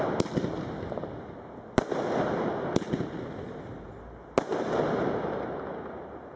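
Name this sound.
fireworks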